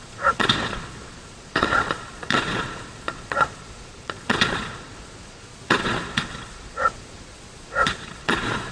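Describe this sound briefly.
New Year fireworks going off.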